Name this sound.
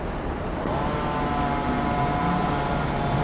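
machine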